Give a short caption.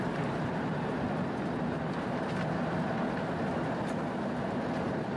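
Loud, steady roar of an Airbus A330's engines and rushing air heard from the cabin as the airliner decelerates on the runway just after touchdown.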